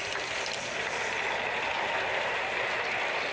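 Casters of a wheeled skeleton-model stand rolling steadily across a hard floor, starting abruptly just before and keeping an even level throughout.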